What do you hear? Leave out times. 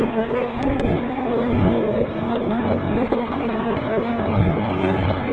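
Double-decker electric passenger train running at an underground station platform: a loud, steady rumble with a faint motor whine that slides slowly in pitch.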